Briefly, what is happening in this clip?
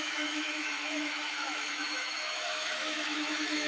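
A small motor running steadily, with a constant hum and a high whine.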